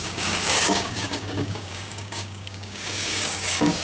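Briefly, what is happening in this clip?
Cardboard box being handled and opened: rubbing and scraping of cardboard with a few sharp knocks.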